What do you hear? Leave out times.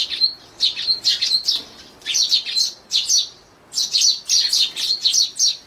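Eurasian tree sparrows, young birds among them, chirping in quick runs of short, high calls.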